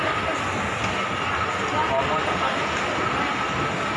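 Shopping-mall ambience: a steady mechanical rumble with a faint high hum and scattered distant voices.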